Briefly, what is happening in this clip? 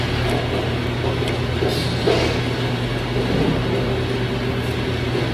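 Steady low mechanical hum of indoor air conditioning.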